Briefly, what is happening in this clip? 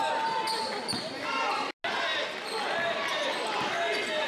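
Basketball game in a gym: a ball dribbling on the hardwood court, with players and spectators talking and calling out, echoing in the hall.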